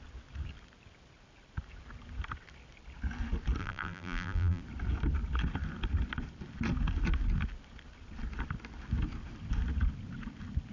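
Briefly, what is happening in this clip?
Magnet-fishing magnet and rope heard underwater, knocking and dragging along the silty dock bottom.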